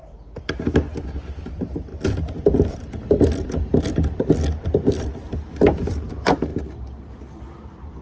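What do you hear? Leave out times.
Hand tools clicking and clanking in an irregular string of metallic knocks.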